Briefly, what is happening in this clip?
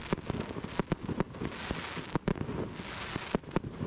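Aerial fireworks display: a rapid, unbroken string of shell launches, bangs and crackling bursts.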